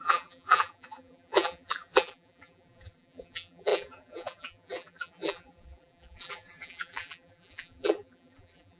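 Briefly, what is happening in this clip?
Close-up mouth sounds of someone eating crispy fried tilapia with rice.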